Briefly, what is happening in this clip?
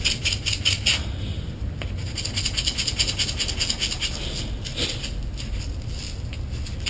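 Old brake caliper slide pins being scrubbed clean by hand, in repeated bursts of rapid scratching strokes with short pauses between them.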